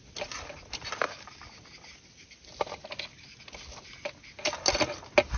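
Shredded white cabbage rustling and crackling softly as handfuls are laid onto a metal serving tray, in scattered short crackles that come thicker near the end.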